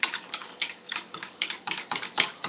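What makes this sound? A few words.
fork stirring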